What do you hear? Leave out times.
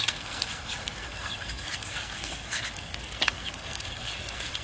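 Outdoor ambience: a steady low rumble of wind on the microphone, with scattered short, high chirps of birds and a few faint clicks.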